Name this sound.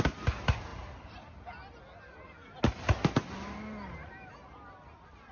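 fireworks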